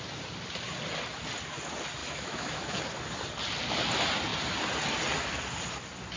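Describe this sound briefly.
Small sea waves washing onto the shore.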